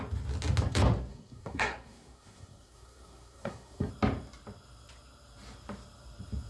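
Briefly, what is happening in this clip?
Chef's knife cutting through hard raw quinces on a wooden cutting board.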